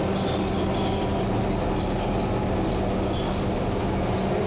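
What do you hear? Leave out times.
Scania K230UB double-decker bus heard from inside the upper deck while driving along: a steady drone from its engine and driveline under tyre and road noise, with scattered light clicks and rattles from the body.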